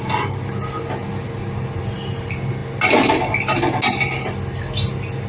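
Perforated metal skimmer clattering against an aluminium kadhai while scooping fried namak pare out of the hot oil: two short metallic knocks about two and a half and three and a half seconds in, over a faint steady low hum.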